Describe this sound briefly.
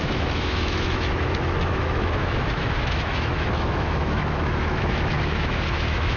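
Racing kart engine running hard on track, heard from the driver's seat: a steady low drone with wind rushing across the camera microphone.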